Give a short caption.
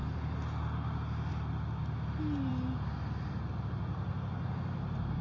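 Highway traffic noise.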